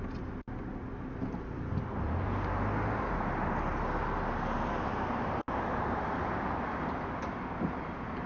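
Steady engine and road noise of a car rolling slowly, heard from inside the cabin. The sound drops out for an instant three times, at edit cuts.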